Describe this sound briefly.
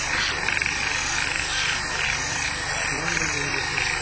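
Steady outdoor background noise with faint animal calls and no loud events.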